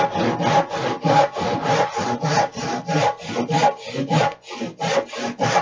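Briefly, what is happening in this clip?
Handsaw ripping a long board lengthwise, in steady, even back-and-forth strokes.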